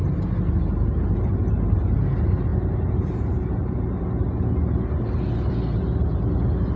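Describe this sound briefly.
Steady low engine and road rumble inside a manual Daihatsu car's cabin as it drives along a street.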